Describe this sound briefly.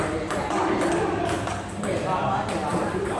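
Table tennis ball clicking off paddles and the table in a steady forehand-to-forehand rally, a continuous run of sharp ticks.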